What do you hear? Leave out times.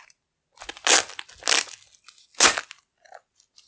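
Velcro hook pieces ripped off a roller covered in loop fabric: five separate rips, some drawn out and some quick.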